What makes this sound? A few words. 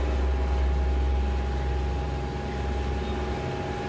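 machinery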